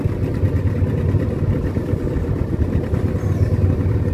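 Small wooden fishing boat's motor running steadily at low throttle as the boat comes in slowly.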